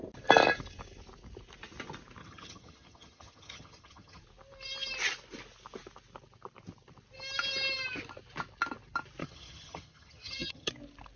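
A couple of sharp knocks just under half a second in, then an animal calls three times, each call short and arching in pitch.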